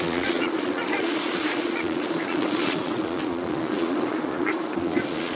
Hattem, The Netherlands - Railwaybridge Zwolle
field recording from the new railway bridge
14 April 2013